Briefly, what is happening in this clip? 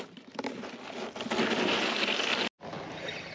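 Short knocks.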